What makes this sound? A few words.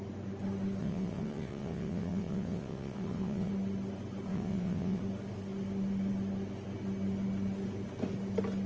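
machine hum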